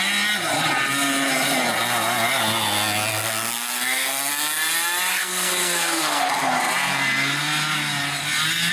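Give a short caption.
Go-kart engines lapping the track, several at once.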